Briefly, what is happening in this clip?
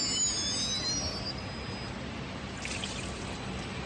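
High-pitched steady whine of a CNC glass machining centre's spindle cutting a glass sheet under a water coolant spray.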